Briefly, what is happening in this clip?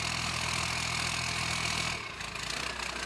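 12-valve Cummins 5.9 L inline-six turbo diesel idling steadily while warming up after a cold start.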